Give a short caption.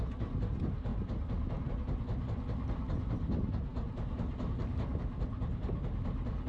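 Small fishing boat's engine running steadily, with wind buffeting the microphone.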